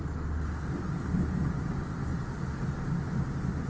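Low, steady rumble of a passing vehicle.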